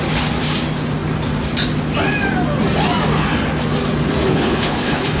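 A cat meowing, with a curved, falling call about one and a half seconds in, while a large shopping bag rustles as it is handled; a low steady hum runs underneath.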